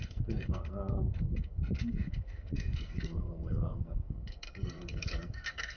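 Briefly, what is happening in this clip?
Light metallic clicks and clinks from the aluminium frame and steel blade of a folding bow saw being folded and slotted together by hand, over dull handling bumps.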